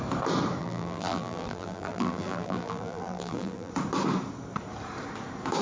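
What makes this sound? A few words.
cricket bat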